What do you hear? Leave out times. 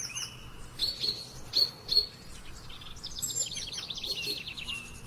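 Several songbirds chirping and singing, with many short, high repeated chirps and trills overlapping at different pitches, broken by brief gaps.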